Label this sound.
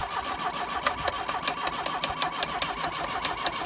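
engine starter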